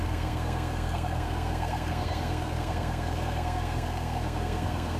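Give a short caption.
Stock BMW 116i F21's N13 1.6-litre turbocharged four-cylinder idling steadily through its standard exhaust, just after a cold start.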